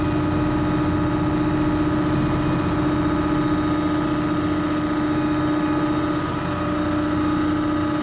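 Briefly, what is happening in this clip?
A passenger boat's engine running steadily, heard on board as an even hum over the noise of the hull moving through the water.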